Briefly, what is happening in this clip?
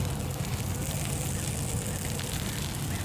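Eggs sizzling in a frying pan over a portable gas camp stove: a steady hiss over a low burner hum.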